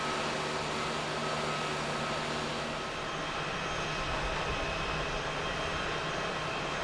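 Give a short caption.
Steady jet airliner engine noise: a Boeing 777-300ER with its GE90 engines on the runway.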